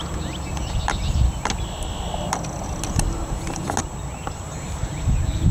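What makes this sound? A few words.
wind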